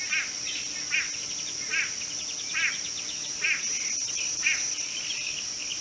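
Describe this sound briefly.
Steady high-pitched drone of insects.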